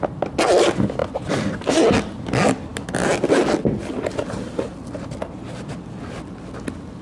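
Zipper on a fabric-covered microphone carrying case being unzipped in several quick rasping pulls around the case, then quieter handling as the lid is opened.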